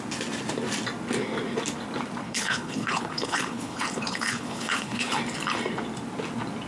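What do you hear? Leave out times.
Close-miked chewing of tortilla chips.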